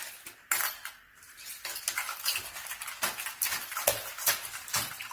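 Hands squishing and slapping slime in a disposable aluminium foil pan: irregular wet squelches with light clicks and crinkles from the foil.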